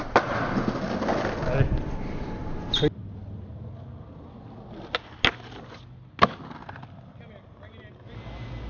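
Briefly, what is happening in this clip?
Skateboard sounds: sharp clacks of the board popping and landing, with wheels rolling on pavement between them.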